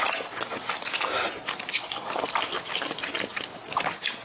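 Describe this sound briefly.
Close-miked slurping and wet chewing of sauce-coated Xinjiang-style fried rice noodles. There are a few longer, louder slurps.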